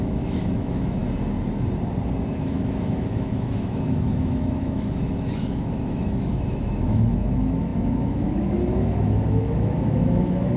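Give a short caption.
Transjakarta city bus engine running, heard from inside the bus.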